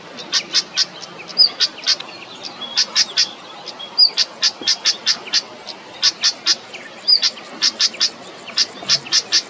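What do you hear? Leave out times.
Stonechat calling: runs of quick, hard clicking notes, with now and then a single thin whistled note before a run.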